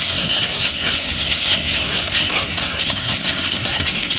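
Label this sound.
bird chicks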